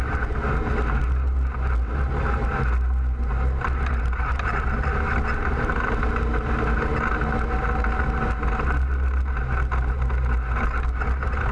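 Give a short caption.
All-terrain vehicle's engine running steadily while riding along a dirt trail, with a heavy low rumble. The engine note eases off briefly a few times as the throttle is let off.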